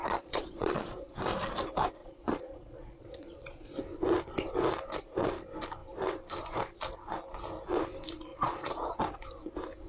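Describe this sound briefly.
Close-up crunching and chewing of crushed ice with green flecks: a dense run of sharp, crisp crunches.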